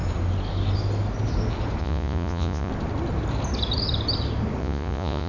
burg/wupper: sesselbahn - the city, the country & me: under a supporting tower of a chairlift
rope of chairlift passes over the sheaves, church bells, singing bird
the city, the country & me: october 15, 2011
Solingen, Germany, 15 October